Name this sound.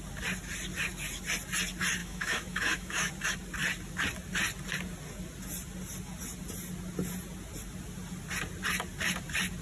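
paintbrush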